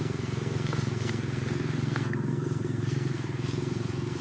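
A small engine running steadily, a low, even hum with a rapid pulse.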